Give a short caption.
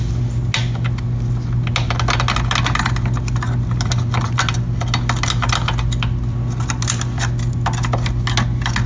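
Irregular small metal clicks and taps as a motorcycle footpeg, its return spring and pivot pin are handled with needle-nose pliers.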